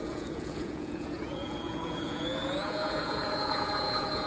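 Whine of an RC model pontoon boat's brushless-motor scale outboard as it speeds up. The pitch climbs from about a third of the way in, steps higher just past halfway, then holds high.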